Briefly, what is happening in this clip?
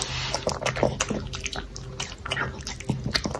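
A small dog eating soft food from a bowl: a run of faint, irregular chewing and smacking sounds.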